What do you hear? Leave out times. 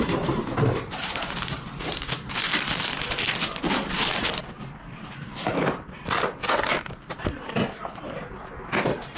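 Unpacking sounds: a cardboard box and its plastic wrapping being handled, with crinkling and rustling of plastic and several sharp knocks and clicks.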